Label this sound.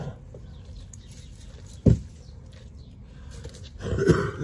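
dry leaves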